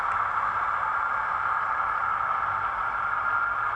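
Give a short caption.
00 gauge model multiple unit running on the track: a steady whir.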